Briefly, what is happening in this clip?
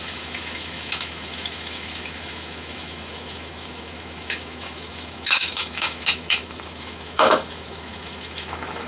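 Chicken sizzling in a pan as annatto water is poured in.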